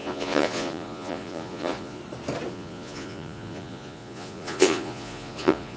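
Small steel parts and tools clinking and knocking against each other and the workbench in a string of irregular taps, the sharpest two about four and a half and five and a half seconds in.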